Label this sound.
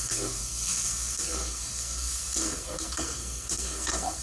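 stirring pan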